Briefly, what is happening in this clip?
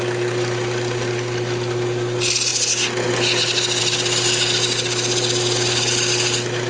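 Delta 46-460 wood lathe running with a steady hum while sandpaper is held against the spinning maple workpiece.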